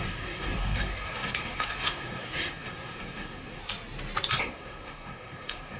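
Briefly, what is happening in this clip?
Scattered small clicks and taps from the lever and striker parts of a rusty, opened bicycle bell being handled and worked by hand. There are about eight clicks.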